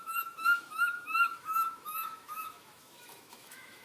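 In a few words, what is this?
macaque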